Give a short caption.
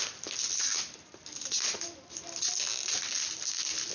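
Plastic packaging crinkling and rustling as hands handle a plastic-wrapped box, in irregular bursts with a few sharper crackles.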